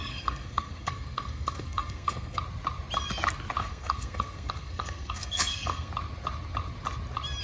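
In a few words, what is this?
metronome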